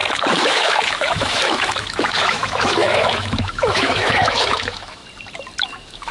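Water splashing and trickling, with small irregular splashes, dying away about four and a half seconds in.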